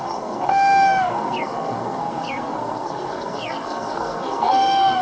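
Birds calling over a steady outdoor hiss. A larger bird gives two clear, drawn-out calls, each about half a second and dipping slightly in pitch, about four seconds apart. Small birds chirp and whistle faintly in between.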